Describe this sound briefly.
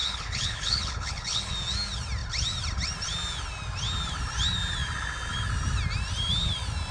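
The electric motor and propeller of a Flite Test Freedom Fox RC plane whine as it taxis on grass.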